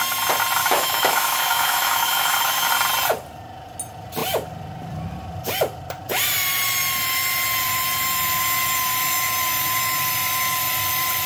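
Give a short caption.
Handheld power wrench running bolts out of an engine's cylinder head.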